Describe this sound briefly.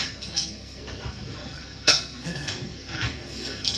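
Metal barbell plates clanking as the weight on a squat bar is changed.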